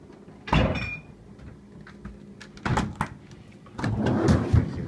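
Refrigerator doors being handled: a door swung shut with a thud about a second in, a couple of sharp clicks near the middle, then the freezer opened with rustling and a few soft knocks near the end.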